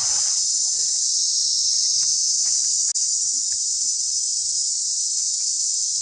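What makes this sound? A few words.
insects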